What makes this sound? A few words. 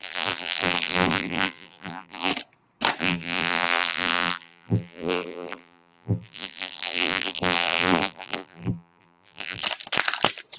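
card pack wrapper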